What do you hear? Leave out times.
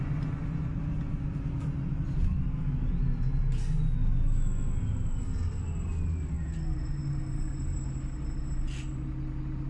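Solaris Urbino 18 articulated city bus under way, its diesel engine driving through a Voith automatic gearbox, heard from on board.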